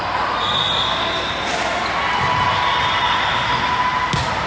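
Hubbub of a large, echoing sports hall during volleyball play, with balls thudding on the floor around the courts. About four seconds in comes a single sharp slap as a player's open hand strikes the volleyball on an overhand serve.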